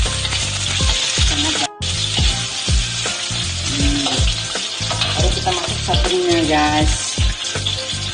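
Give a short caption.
Sliced onions and bell peppers sizzling in hot oil in a wok, with a metal spatula scraping and knocking against the wok as they are stir-fried.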